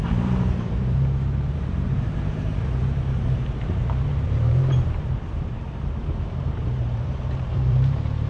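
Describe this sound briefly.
Chevrolet Colorado ZR2 pickup's engine running at low speed as the truck climbs a dirt trail: a steady low hum whose pitch shifts with the throttle.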